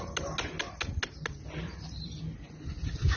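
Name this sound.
puppy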